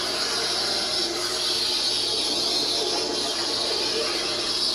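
Vader's Vault Dark Wrath Nightmare lightsaber's speaker playing a sound-font hum, a steady crackly hiss that cuts in suddenly.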